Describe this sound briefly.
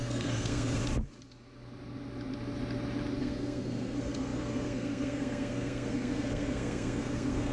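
A 1 HP pool pump's electric motor running while it primes, a steady hum over the rush of water and air through the pump.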